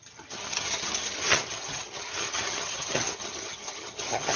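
Plastic packaging crinkling and rustling as wrapped items are handled and pulled out of a cardboard box, with a sharper knock about one and a half seconds in and another around three seconds in.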